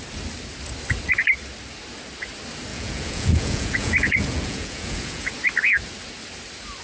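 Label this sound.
bulbul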